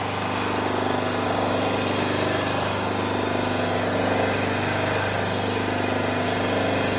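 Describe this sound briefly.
Electric high-pressure washer starting up and running with a steady motor hum and pulsing pump.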